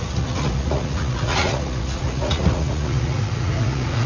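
Steady low rumble of commercial kitchen equipment, with light clinks of stainless-steel noodle bowls being handled and one sharp knock about two and a half seconds in.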